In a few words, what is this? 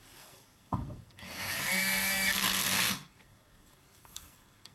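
cordless drill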